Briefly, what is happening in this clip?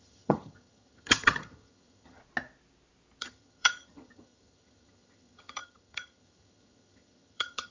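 Dishes and utensils being handled: a string of separate clinks and knocks, a few ringing briefly.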